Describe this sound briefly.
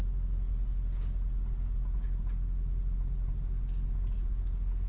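Steady low rumble of a New Routemaster double-decker bus heard from inside on the upper deck as it drives in traffic.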